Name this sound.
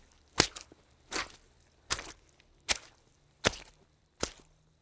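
footsteps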